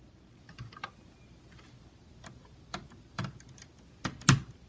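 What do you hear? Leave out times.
Scattered light clicks and taps, some in quick pairs.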